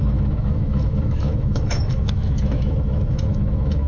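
BMW rally car's engine running loud at a steady pitch, heard from inside the stripped, roll-caged cabin, with scattered ticks and knocks and one sharp click about two seconds in.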